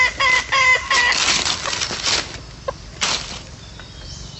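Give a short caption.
Red junglefowl calling: clucking notes.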